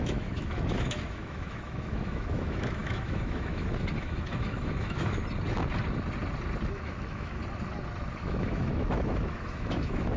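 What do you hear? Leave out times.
Steady rumble of a moving vehicle heard from on board: engine and road noise, with scattered clicks and knocks throughout.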